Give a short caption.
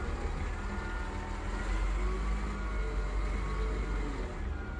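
Caterpillar D6R XL bulldozer's diesel engine running under load, its pitch rising and falling as the machine is worked.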